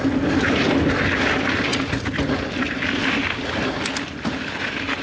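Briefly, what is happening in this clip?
2018 Santa Cruz Hightower LT mountain bike descending rough, rocky dirt singletrack: a steady rush of tyre and wind noise, broken by frequent knocks and rattles as the bike hits rocks and bumps.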